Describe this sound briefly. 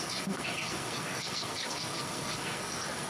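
Insects and birds chirping: many short scattered chirps over a steady high-pitched insect whine.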